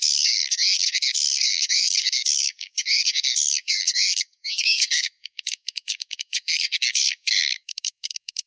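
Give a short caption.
Swiftlet lure call track (suara panggil walet), played to draw swiftlets into a nesting house: a dense, high chittering twitter of many swiftlets.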